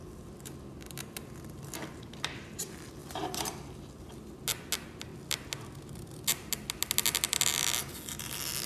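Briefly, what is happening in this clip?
Stretch-release adhesive strips being pulled out from under an iPhone 7 Plus battery. There are two long squeaks, each falling steadily in pitch as a strip stretches and gives.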